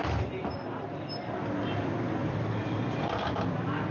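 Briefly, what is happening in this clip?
Sewing machine head being handled and tipped back.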